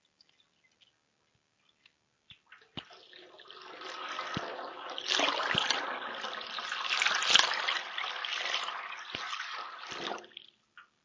Sound effects > Natural elements and explosions
hydrophone test
Hello. Just recording i got from testing my diy hydrophone. Funny enough the fact that i crafted contact mic at first then i realized, that i can turn in into hydrophone using some household stuff. Recorded using Tascam dr-05x.
barrel, fluid, hydrophone, liquid, splash, stream, test, water